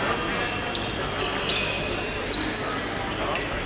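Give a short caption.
Fencers' footwork on a metal piste: scattered thuds and knocks with brief high rubber-sole squeaks, over the steady hum of a large hall.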